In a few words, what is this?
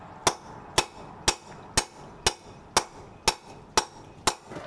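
hammer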